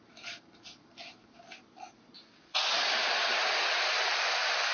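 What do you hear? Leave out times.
A silicone spatula scrapes and clicks as it stirs black tea leaves and sugar in a wok while the sugar caramelises.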